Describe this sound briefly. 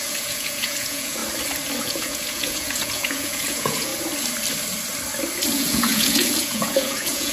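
Bathroom mixer tap running into a sink while hands are rubbed and rinsed under the stream, the splashing swelling now and then.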